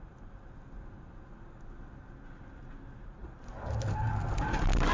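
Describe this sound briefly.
Steady road and engine noise of a car driving on an expressway, heard through a dashcam.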